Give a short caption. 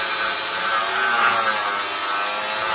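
Angle grinder with a cutting disc cutting through a steel exhaust pipe.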